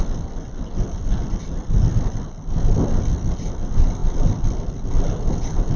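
Low, uneven rumble of background room noise with no speech.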